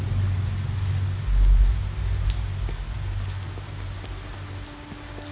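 A low steady rumble that swells briefly about one and a half seconds in and then slowly fades, with a faint crackling hiss over it.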